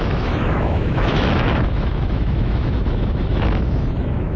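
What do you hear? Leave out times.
Airflow buffeting the microphone of a camera mounted on a hang glider's wing in flight.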